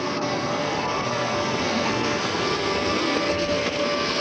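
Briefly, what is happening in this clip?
Sr1 electric locomotive passing close along the platform, its running noise growing louder, with a steady whine throughout.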